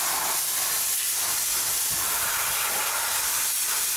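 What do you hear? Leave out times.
Pressure-washer lance spraying a high-pressure water jet onto an alloy wheel: a steady, loud hiss.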